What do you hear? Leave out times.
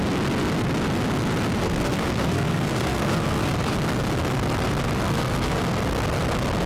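Antares rocket's first-stage engines roaring at full thrust on liftoff, loud enough to overload the microphone.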